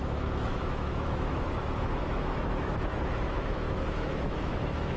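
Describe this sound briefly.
Motorcycle engine running steadily at an even road speed, with tyre and wind noise; the engine note holds one pitch with no revving or gear changes.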